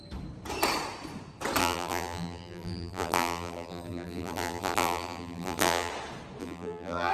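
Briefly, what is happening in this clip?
Squash rally.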